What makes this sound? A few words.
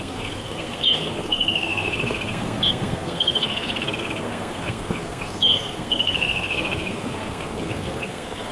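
bird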